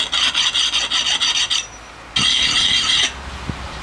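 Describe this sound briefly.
A fine-grit whetstone stroked rapidly back and forth along an axe blade, a dense scraping that comes in several bouts with short pauses between them: honing the edge after it has been ground with an angle grinder.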